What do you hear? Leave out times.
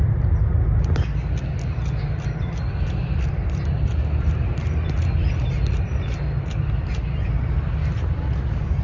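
A small blade whittling a thin wooden stick.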